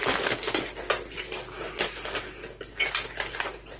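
Caramel-coated popcorn being chewed: irregular crunching, loudest and densest just after the start, then sparser crunches.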